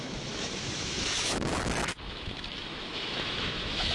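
Breaking wave and rushing whitewater heard from a camera at water level inside the surf, with water splashing over it. A loud surge of spray about one and a half seconds in cuts off suddenly just after two seconds, then the rush builds again.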